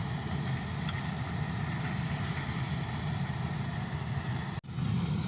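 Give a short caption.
Combine harvester's diesel engine running steadily as it cuts rice, a continuous low drone.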